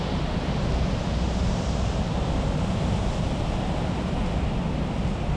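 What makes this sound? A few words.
wind and rain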